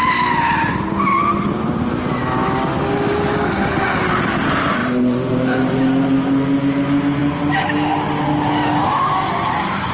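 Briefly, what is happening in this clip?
Ford Focus RS Mk1's turbocharged 2.0-litre four-cylinder revving hard, its pitch repeatedly climbing and dropping through gear changes and lifts as the car is driven at the limit, with tyres squealing through the corners.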